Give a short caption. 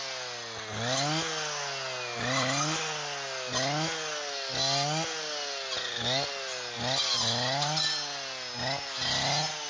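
Husqvarna 545RXT brushcutter's two-stroke engine driving a saw blade through brushwood stems, revved up and eased off over and over.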